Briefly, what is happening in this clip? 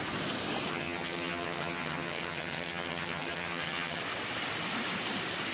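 Steady rush of water from a small waterfall and the fast stream below it.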